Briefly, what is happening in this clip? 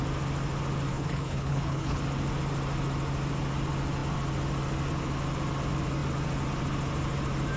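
Helicopter in flight: a loud, steady drone of rotor and engine with a strong low hum that holds unchanged throughout.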